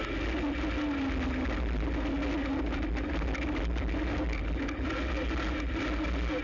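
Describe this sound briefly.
LS V8 engine of a rock bouncer running hard under full throttle on a hill climb, the revs rising and falling repeatedly over a heavy rumble.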